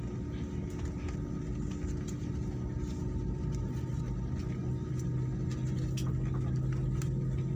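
Cabin noise of an Airbus A320-family airliner taxiing: a steady low jet-engine drone and rumble with a constant deep hum. It grows slightly louder in the second half, with a few light rattles.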